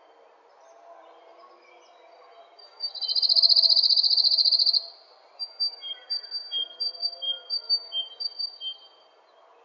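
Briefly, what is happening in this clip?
Bird calls.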